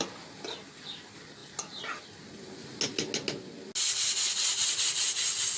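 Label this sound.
steaming pot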